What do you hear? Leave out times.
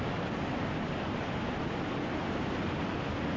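The Merced River's whitewater rushing over the granite lip of Nevada Fall, a loud, steady rush of water.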